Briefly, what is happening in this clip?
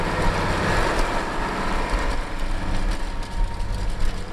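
Case IH tractor's diesel engine running steadily under load while the rotary hoe's spoked wheels churn and rattle through the soil.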